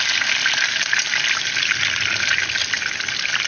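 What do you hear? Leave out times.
Eggs frying in hot oil in a nonstick skillet: a steady sizzle with fine crackling.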